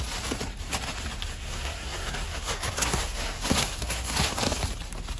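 White packing wrap rustling and crinkling as it is cut with scissors and pulled off a wrapped item, with many small crackles and snaps along the way.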